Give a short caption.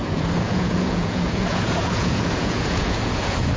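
Small surf breaking and washing up a sandy beach, rising and falling in surges, with wind buffeting the microphone. A low steady hum comes and goes underneath.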